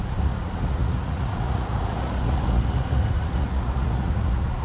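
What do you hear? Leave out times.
Motorcycle engine running steadily while riding, mixed with road noise.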